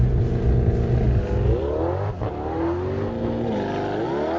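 Twin-turbo C8 Corvette LT2 V8 running at steady revs on the line, then launching hard. The engine note climbs in pitch through the gears, breaking briefly at each quick upshift.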